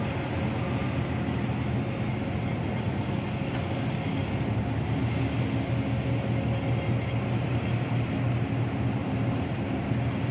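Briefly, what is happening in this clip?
Caterpillar backhoe loader's diesel engine running steadily under working load, a constant low hum as the loader lifts and carries concrete barriers.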